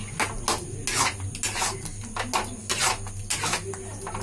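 Spatula stirring and scraping thick besan halwa against a steel pan, an irregular run of scrapes and taps about two or three a second.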